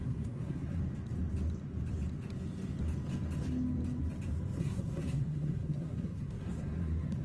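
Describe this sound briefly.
Tatra T3 tram (MTTE modernisation) heard from inside the passenger cabin while running along the track: a steady low rumble with many short knocks and clicks throughout, and a faint steady high whine that comes and goes.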